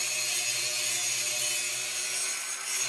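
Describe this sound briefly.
Angle grinder grinding down a fresh weld on a steel frame rail.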